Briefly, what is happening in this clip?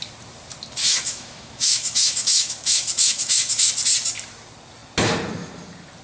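Hand spray bottle squirting liquid onto a carbon-steel knife blade.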